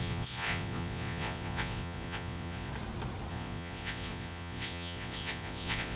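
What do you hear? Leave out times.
Thin plastic film crinkling and clicking as the liner of a waterproof screen adhesive tape is handled and peeled off. Scattered sharp ticks and crackles.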